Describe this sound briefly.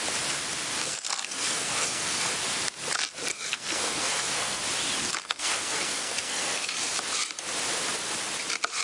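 A kitchen knife cutting napa cabbage and other vegetables on a wooden cutting board: continuous crunching and rustling, broken by many brief pauses.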